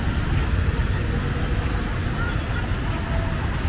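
City street traffic: cars and motorbikes passing close by, a steady low rumble.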